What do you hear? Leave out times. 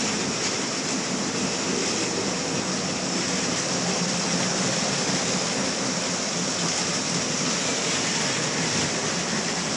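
Steady hiss with a few faint scattered ticks: LEGO trains rolling on their plastic track.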